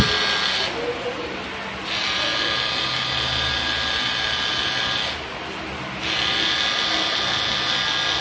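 Pen-style rotary tattoo machine buzzing steadily as it works ink into skin, its sound thinning out twice for about a second.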